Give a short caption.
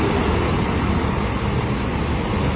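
Road traffic running by at a roadside, a steady low rumble with wind on the microphone.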